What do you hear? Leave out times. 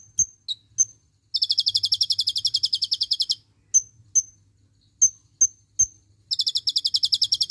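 Kolibri ninja sunbird singing.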